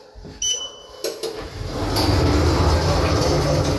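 Schindler 3300 lift: one high beep of about half a second as a floor button on the car's touch panel is pressed, then the doors slide shut and the car starts travelling up, with a steady low hum that grows louder about two seconds in.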